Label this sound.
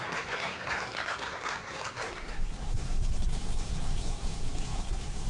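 applause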